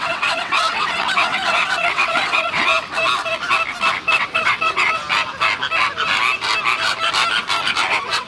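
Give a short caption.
A flock of birds honking and chattering without a break, many calls overlapping.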